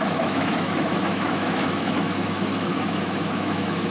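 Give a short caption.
Hotpoint NSWM 843C inverter-motor front-loading washing machine in its wash phase: the drum tumbling a full load of wet clothes, with water sloshing and the motor's low hum coming and going as the drum turns and rests.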